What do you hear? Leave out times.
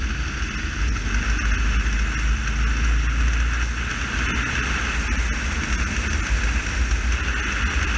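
Car driving at speed, heard from a bonnet-mounted camera. Wind and road noise buffet the microphone, and the engine note rises and falls as the car accelerates and eases off.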